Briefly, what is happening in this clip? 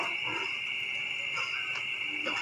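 Steady high chirring of crickets, with soft eating sounds over it: chewing and fingers picking at fried rice and chicken on a plate.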